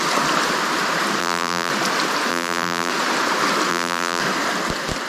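Steady rushing of a river's flowing water. Two faint low knocks come near the end.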